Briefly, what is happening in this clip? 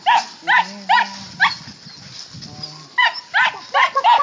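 Four-month-old border collie puppy yapping while working goats.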